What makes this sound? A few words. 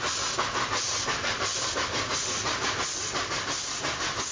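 steam locomotive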